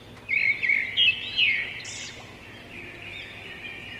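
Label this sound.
bird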